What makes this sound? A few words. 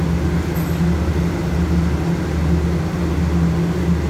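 diesel train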